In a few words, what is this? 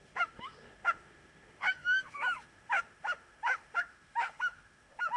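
dog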